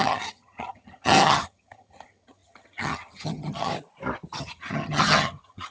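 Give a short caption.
Dogs play-fighting, with play growls in short, irregular bursts.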